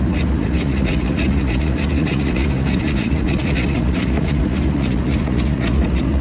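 Chef's knife chopping garlic cloves on a cutting board: quick knife taps on the board, several a second, over a steady low rumble.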